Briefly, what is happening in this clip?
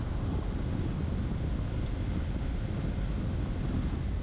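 Car driving along a road.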